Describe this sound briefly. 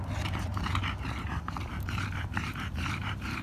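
French Bulldog sniffing and breathing noisily close to the microphone.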